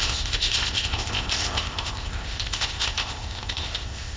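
Typing on a computer keyboard: an irregular run of quick key clicks as a short sentence is typed, stopping near the end.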